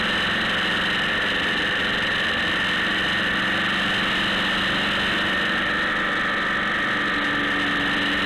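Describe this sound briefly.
Steady engine drone and wind rush from a vehicle travelling at an even cruising speed.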